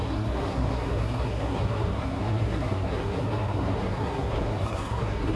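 Steady drone of a semi-truck's diesel engine with tire and road noise, heard from inside the cab while cruising at highway speed.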